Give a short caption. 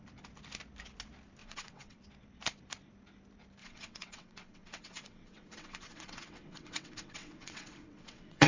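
3x3 puzzle cube being turned quickly by hand in a speedsolve: a rapid, irregular stream of light plastic clicks as the layers snap round.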